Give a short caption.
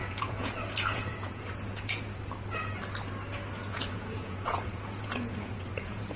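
Close-miked chewing and wet mouth sounds of rice and chickpea curry being eaten by hand: soft smacks and clicks.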